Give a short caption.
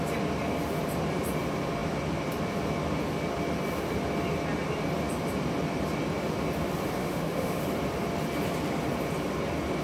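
R160 subway car running through a tunnel, heard from inside the car: a steady, even rumble of wheels on rail and running gear, with a faint steady whine and a few light ticks.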